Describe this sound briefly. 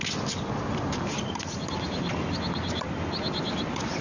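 Tennis ball struck by a racket and bouncing on a hard court, a series of sharp pops at irregular intervals over a steady outdoor hiss.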